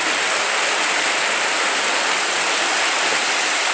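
Heavy rain pouring down on a street, a steady, even hiss of falling water.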